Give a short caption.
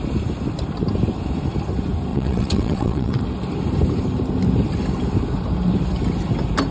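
Wind buffeting the microphone on an open boat deck.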